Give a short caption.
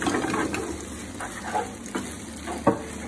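Wooden spatula stirring spaghetti and cream in a frying pan on the heat: irregular scrapes and knocks against the pan over a steady sizzle.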